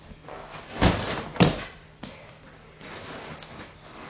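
Two dull thuds about a second in, a little over half a second apart: a barefoot child jumping from a foam plyo box stack and landing on a stack of padded gym mats.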